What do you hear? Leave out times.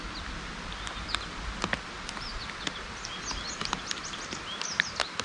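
Steady rain falling on trees and leaves, with frequent irregular sharp drip ticks and scattered high bird chirps.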